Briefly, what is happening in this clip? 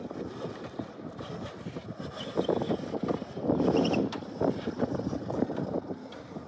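Upgraded 72-volt Razor Crazy Cart XL drifting on concrete: tyres scrubbing in uneven surges, with a few short high chirps.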